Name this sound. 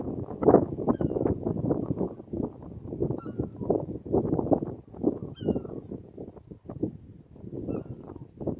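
wind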